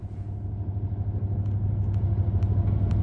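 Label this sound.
boat engine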